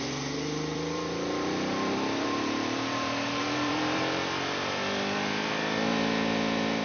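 The 2023+ Nissan Z's twin-turbo 3.0 L V6 revved in place, with loud intake noise from a Mishimoto cold-air intake run with its airbox lid off. The pitch climbs and falls several times, is held high near the end, and then drops back.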